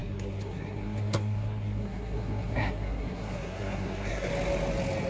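Steady low engine hum with voices in the background, and a single sharp metallic clink about a second in.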